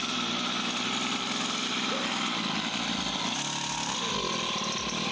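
Small 49cc two-stroke mini dirt bike engine running steadily as the bike pulls away and rides along.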